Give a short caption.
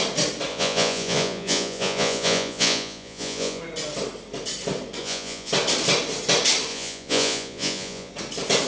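Two metal spatulas chopping and scraping ice cream mix on a chilled steel rolled-ice-cream pan.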